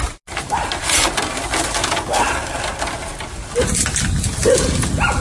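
A few short animal calls, several in the second half, over scattered light clicks and knocks.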